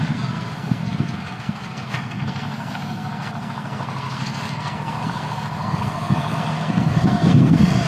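Minitractor engine running steadily while mowing with a front-mounted rotary mower, a faint even hum. Low rumbling grows louder near the end.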